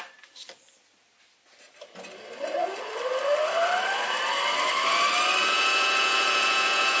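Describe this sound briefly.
Sieg SC3 mini lathe starting up after a few faint clicks.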